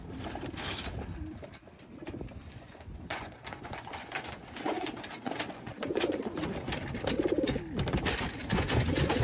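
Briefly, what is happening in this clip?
Young racing pigeons cooing and clattering their wings as they burst out of their transport crates and take off.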